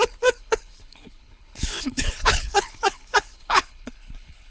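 A person laughing hard in quick repeated bursts, breaking off about a second in and then laughing again.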